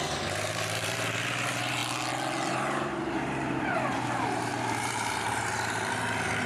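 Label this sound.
combine harvester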